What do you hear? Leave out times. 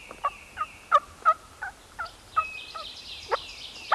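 Wild turkey gobbling in repeated bursts of rapid, sharp notes.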